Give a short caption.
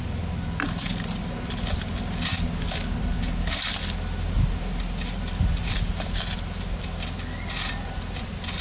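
A ground dove pecking at corn grits and bread on newspaper: irregular sharp taps of its beak on the paper, with a couple of louder knocks.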